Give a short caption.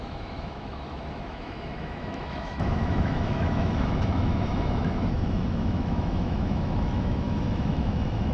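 Low, steady rumble of the Great Lakes freighter Arthur M. Anderson's engine and propeller wash as the ship passes close and heads out of the canal.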